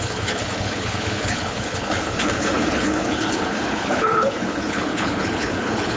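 PCC streetcar rolling past close by, its wheels clicking over the rails and trackwork in a steady rumble. A brief tone sounds about two-thirds of the way through.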